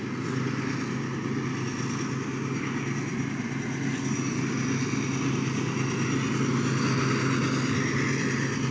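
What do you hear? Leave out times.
Caterpillar 12F motor grader's turbocharged diesel engine running steadily as the machine drives up and passes close by, growing gradually louder, with a turbo whine the owner calls still sweet.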